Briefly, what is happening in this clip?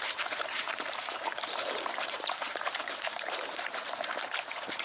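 Boxer dogs licking and smacking at dog ice cream: a rapid, irregular run of wet clicking licks.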